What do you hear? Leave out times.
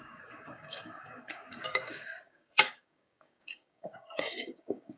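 Close-miked chewing of rice-vermicelli noodles and meatball in spicy soup.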